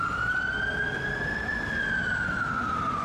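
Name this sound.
siren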